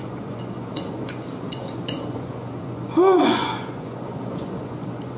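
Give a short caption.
Close-up eating sounds: a fork clicking and scraping on a plate and small chewing clicks.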